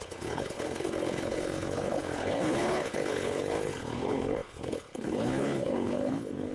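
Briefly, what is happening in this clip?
Hard enduro motorcycle engine revving in repeated bursts, its pitch rising and falling as the bike is worked up a steep rock climb.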